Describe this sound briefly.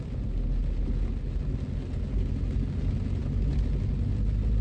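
Heavy rain falling on a moving car's roof and windshield, heard from inside the cabin over the steady low rumble of the car on the wet road.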